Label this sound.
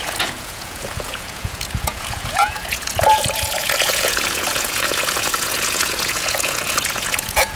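pouring liquid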